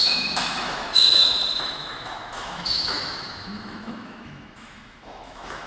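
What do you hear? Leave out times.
Table tennis rallies: the celluloid ball clicking off rubber-faced rackets and ringing off the table in quick irregular exchanges, two points played with short gaps between them.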